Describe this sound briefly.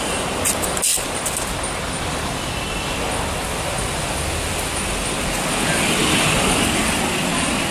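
Steady hum of city road traffic.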